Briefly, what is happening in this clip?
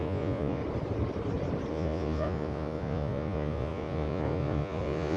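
Moving bus heard from an open side window: steady engine drone mixed with wind and road noise.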